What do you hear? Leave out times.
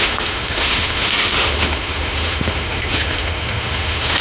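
Spade cutting and scraping into soil, a few noisy strokes with crunching of earth and roots.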